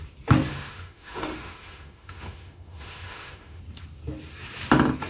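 Hand rubbing and kneading crumbly maida flour and ghee against a stainless steel plate: soft scraping, rustling strokes, the louder ones about half a second in and again about five seconds in. This is the mixing stage before the dough comes together.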